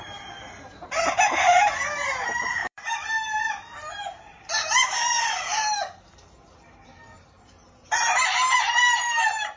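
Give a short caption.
Game roosters crowing again and again, about ten crows in all, some from different birds overlapping one another.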